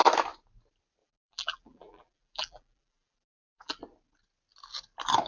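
A person crunching and chewing a potato chip, heard as short separate crunches about a second apart, the first one the loudest, with a few closer together near the end.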